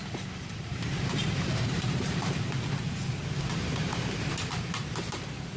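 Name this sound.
knife chopping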